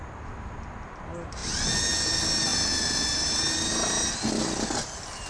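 Corded electric drill spinning up quickly and running steadily for about three seconds as it bores into the wall siding, then stopping, followed by a short clunk.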